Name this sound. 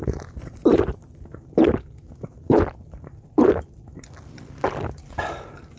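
drinking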